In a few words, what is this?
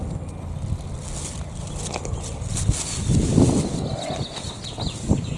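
footsteps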